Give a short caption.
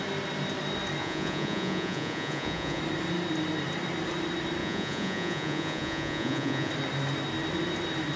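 Epson SureColor T7200 large-format inkjet printer running while printing a sheet of photo silk paper: a steady mechanical hum and whir with a thin high whine, the sheet feeding out as it prints.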